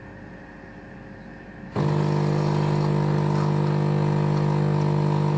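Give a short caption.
DeLonghi PrimaDonna Soul bean-to-cup machine working through a cappuccino.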